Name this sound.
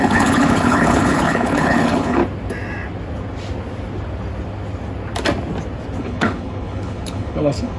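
blender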